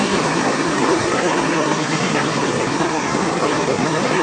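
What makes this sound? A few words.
tractor engine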